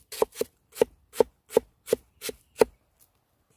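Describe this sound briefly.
Large knife cutting an onion on a thick wooden chopping board. It opens with a few scattered cuts and scratchy rustles.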